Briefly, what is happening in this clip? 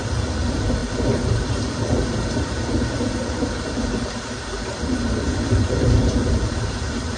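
Steady rain falling, a dense even hiss of drops, over a low rumble that rises and falls.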